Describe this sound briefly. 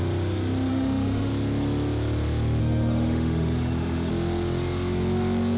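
Oversquare 329 cubic-inch small-block Chevy V8 (a 400 block with a 283 crankshaft) at full throttle under load on an engine dyno, its pitch rising steadily as it pulls from below 5,000 to about 6,500 rpm.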